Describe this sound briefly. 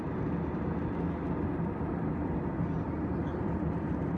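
Steady cabin roar of an Airbus A320 airliner in flight, engine and airflow noise heard from inside the cabin, even and unchanging throughout.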